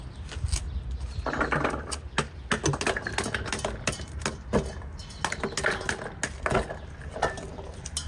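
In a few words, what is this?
pomegranate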